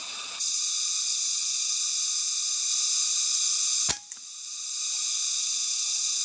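A single air rifle shot about four seconds in: one sharp crack, then a faint click. A steady high hiss runs under it.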